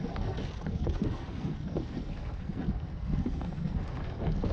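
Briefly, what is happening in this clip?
Wind buffeting the microphone and water slapping against a jet ski's hull on open sea, with a few sharp knocks of gear handling.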